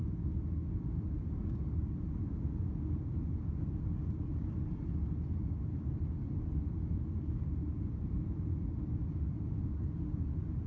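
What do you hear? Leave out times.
Boeing 767-300's twin turbofan engines spooling up to takeoff thrust, heard from inside the cabin.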